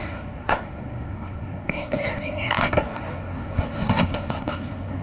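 A person whispering quietly, broken by a few short sharp clicks: one under a second in, one near three seconds and several around four seconds.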